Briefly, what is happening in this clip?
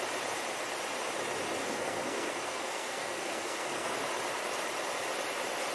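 Single-engine light aircraft's piston engine running steadily with airflow noise in the cabin on final approach.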